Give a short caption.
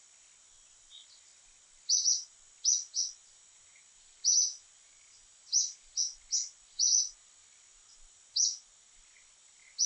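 A bird chirping: short high chirps, often in quick pairs or threes, repeating again and again over a faint steady high hiss.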